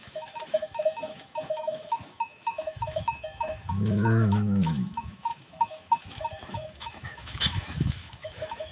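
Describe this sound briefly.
Sheep bells clinking on and off in quick repeated notes as the flock moves about.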